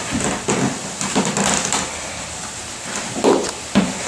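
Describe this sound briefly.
Footsteps of thigh-high leather boots on a wooden floor.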